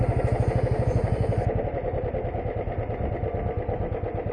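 Motorcycle engine running at low speed, with a steady, evenly pulsing exhaust beat that eases off slightly as the bike slows.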